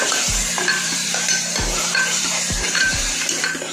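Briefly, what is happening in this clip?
A steel ladle stirring and scraping a thick frying masala against the bottom and sides of an aluminium pressure cooker, in repeated strokes, while the oil sizzles.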